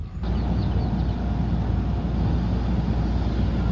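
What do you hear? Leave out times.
JCB 3DX backhoe loader's diesel engine running steadily under load as the backhoe digs soil, with a few sharp knocks scattered through.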